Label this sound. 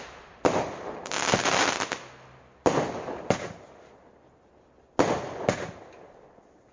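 firework barrage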